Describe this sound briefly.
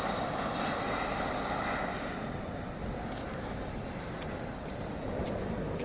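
Model turbine jet engine running: a steady rushing hiss with a thin high whine.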